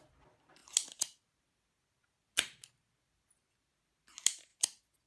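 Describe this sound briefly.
Spring-loaded desoldering pump (solder sucker) being cocked and fired, giving about ten sharp snaps, several in close pairs, as solder is sucked off the triac's joints on a washing machine control board.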